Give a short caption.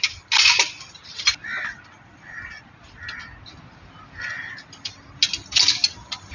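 Intermittent rustling and crackling of dry leaves and thin almond branches underfoot and in the hands, with a few sharper snaps.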